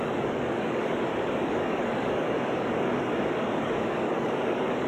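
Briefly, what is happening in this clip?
KC-135 jet engines heard from inside the cabin during takeoff and climb-out: a steady loud roar.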